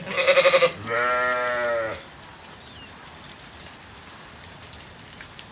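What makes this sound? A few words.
sheep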